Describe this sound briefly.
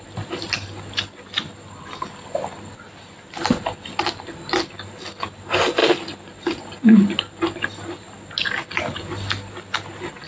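Close-up eating sounds of a person chewing a mouthful of spaghetti, with many short, sharp, wet mouth clicks and smacks scattered throughout.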